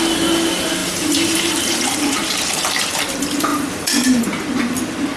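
Boiled vegetables and their cooking water poured into a kadai of spice paste frying in oil, the liquid splashing and bubbling in the pan. Two sharp knocks, about three and a half and five seconds in, are the loudest sounds.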